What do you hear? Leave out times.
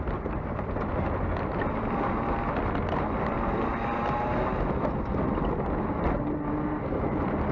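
Car engine accelerating hard on a dirt course, heard from inside the cabin: its pitch rises again and again through the gears under a steady rush of tyre and wind noise, with frequent sharp clicks and knocks.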